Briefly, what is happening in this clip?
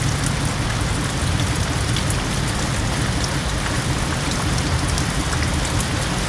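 Steady rain falling on a wet road, lawn and shrubs, an even hiss of drops.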